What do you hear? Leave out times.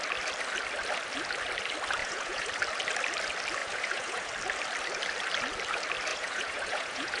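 Aquarium air bubbles running in a steady stream: dense, even bubbling with many small pops and short rising bloops.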